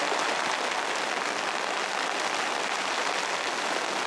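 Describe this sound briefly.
Rain pattering on a sailboat's canvas cockpit cover: a steady hiss dotted with small ticks of individual drops.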